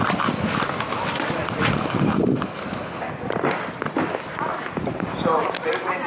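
Footsteps in fresh snow as someone walks, a string of irregular soft steps, with brief faint voices now and then.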